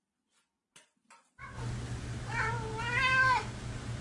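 A fluffy orange cat gives one long, drawn-out meow of about a second, its pitch rising slightly, holding, then dropping as it ends. The meow sits over a steady low hum that comes in about one and a half seconds in.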